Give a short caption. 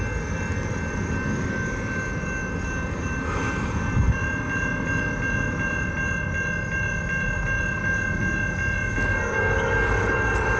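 Approaching train heard before it comes into view: a distant locomotive horn over a steady low rumble.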